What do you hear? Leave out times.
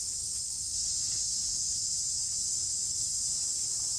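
Steady, high-pitched drone of a chorus of insects, unbroken throughout, with a few brief rustles in dry leaves.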